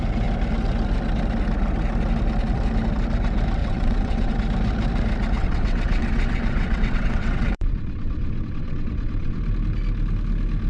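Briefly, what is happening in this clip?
Boat's outboard motor running steadily at trolling speed.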